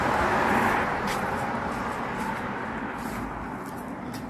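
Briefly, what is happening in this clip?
A vehicle driving past on the street.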